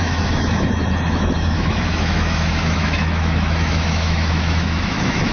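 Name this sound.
bulldozer engine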